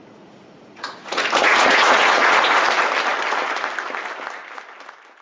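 Audience applauding. It swells in about a second in, is loudest soon after, then tapers off and is cut off abruptly near the end.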